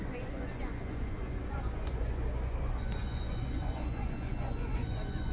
Taipei, Taiwan - waiting for the train
Zhongzheng District, Taipei City, Taiwan